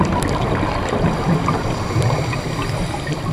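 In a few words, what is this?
scuba bubbles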